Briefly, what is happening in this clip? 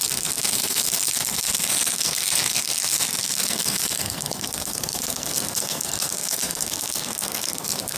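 ASMR scratching and crinkling on an unseen object.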